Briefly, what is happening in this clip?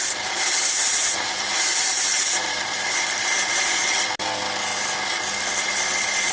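Bowl gouge cutting into a large jacaranda bowl spinning on a wood lathe: a rough, steady hiss of shavings being peeled off.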